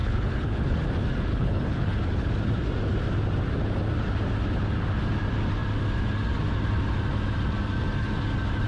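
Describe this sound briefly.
Heavy diesel farm machinery running steadily at working speed: a constant low engine hum under a steady high whine.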